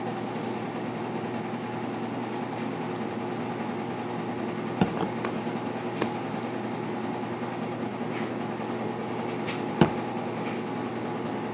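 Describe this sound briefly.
Washing machine running with a steady hum, broken by a few sharp knocks as plastic baby bottles are handled and set down on a countertop.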